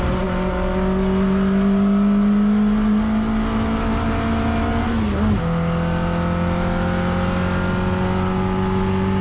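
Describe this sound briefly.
TVR Vixen race car's engine heard from inside the cockpit at racing speed.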